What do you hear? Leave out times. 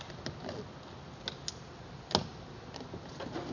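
Clear plastic vapor barrier on a truck's inner door being peeled back from its sticky sealant: crinkling plastic with a few sharp crackles.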